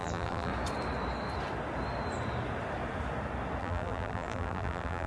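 Steady outdoor city background: a low traffic rumble that never lets up, with a few faint, short high chirps from birds.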